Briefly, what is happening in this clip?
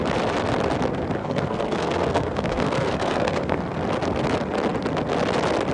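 Steady wind rushing over the microphone together with a continuous engine drone and road noise from a motorbike in motion.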